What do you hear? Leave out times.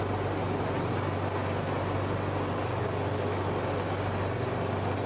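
Paver-block making machinery running with a loud, steady low hum.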